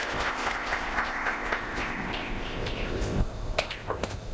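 Snooker audience applauding, the clapping fading out about three and a half seconds in. A few sharp clicks follow near the end.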